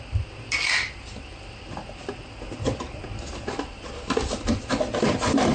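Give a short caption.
Hands handling plastic Tassimo T-disc pods and their cardboard box.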